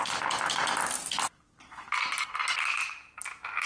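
Steel marbles clicking and rattling against each other and the acrylic marble divider as they are pushed through its channels. The sound breaks off abruptly about one and a half seconds in, then comes back as marbles rolling and clicking in the channels.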